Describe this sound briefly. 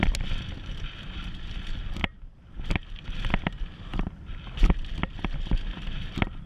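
Mountain bike rolling fast down a dirt singletrack: a steady low rumble from the ride, with frequent sharp clicks and knocks as the bike rattles over bumps and roots.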